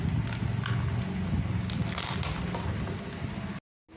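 Plastic courier bag and packing tape crinkling and tearing as they are pulled off a boxed phone by hand, with a few sharper crackles; the sound cuts off abruptly just before the end.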